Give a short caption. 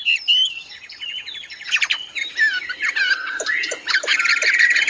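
Many small captive songbirds in an aviary chirping and singing together, a dense overlapping chorus of quick high-pitched calls with brief lulls.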